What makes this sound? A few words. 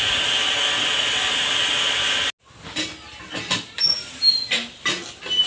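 cooking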